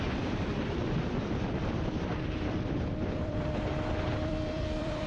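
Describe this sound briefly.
Sport motorcycle at about 95 mph: heavy wind rush on the microphone over the engine's steady drone.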